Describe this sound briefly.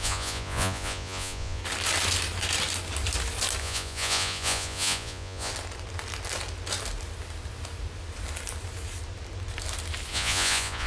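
Sheets of newspaper rustling and crinkling in irregular bursts, over a steady low hum.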